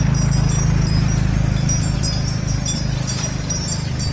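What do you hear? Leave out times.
Outdoor ambience.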